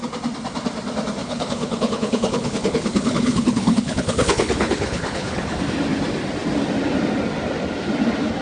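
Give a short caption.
Great Western steam locomotive and its coaches approaching and passing through a station, the exhaust chuffing and the wheels clattering over the rails.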